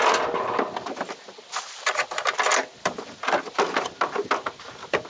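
Small metal fuel-line fittings and a fuel filter head being handled and set down: a rustle lasting about a second, then a string of irregular sharp clicks and knocks.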